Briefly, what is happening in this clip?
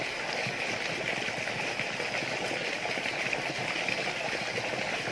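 Water pouring steadily from a garden hose into a plastic bucket, splashing and running over onto wet ground: an even, unbroken rush of water.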